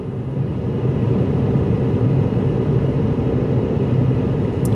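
A steady low mechanical rumble with a faint hum, swelling over the first second or so and then holding even.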